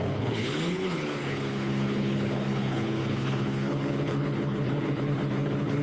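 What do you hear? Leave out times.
Demolition-derby minivan engines held at high revs, rising and falling in several swells as the cars push against each other with wheels spinning in the dirt, with an occasional bang from a hit.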